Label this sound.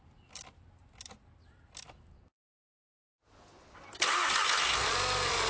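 car engine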